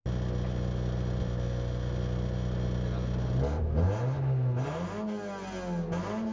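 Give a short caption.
A Toyota Yaris rally car's engine, heard from inside the cabin. After a moment of silence it idles steadily.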